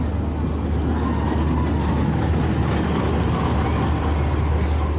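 Molly Brown paddle steamer riverboat under way, heard on board: a loud, steady low rumble from the boat's machinery and paddle wheel, with an even rushing noise over it.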